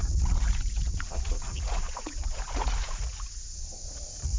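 Hooked largemouth bass fighting near a boat and splashing at the surface, with loud low thumps and knocks of handling on the boat through the fight.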